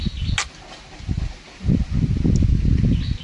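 Low rumbling buffeting on the microphone in two stretches, with one sharp click about half a second in. Birds chirp faintly in the background.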